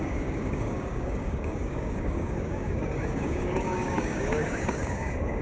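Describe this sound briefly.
Radio-controlled scale model Faun 6x6 truck crawling over a dirt trial course, its drive motor and gears running under a steady background din.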